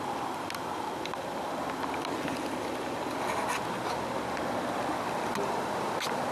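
Several sharp, short clicks and ticks close to the microphone, the loudest a little past two seconds and about five and a half seconds in, over a faint steady outdoor hiss.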